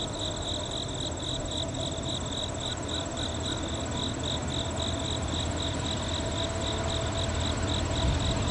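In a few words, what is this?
insects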